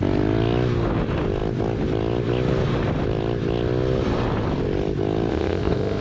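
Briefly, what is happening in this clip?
Small dirt bike engine revving up and down over and over.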